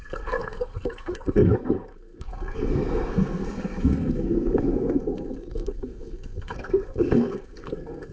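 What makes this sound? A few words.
water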